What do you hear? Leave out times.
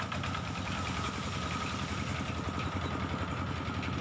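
Small engine of a power rice thresher being started.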